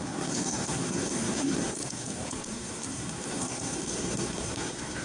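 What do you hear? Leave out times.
Small pot of broth with a whole onion simmering.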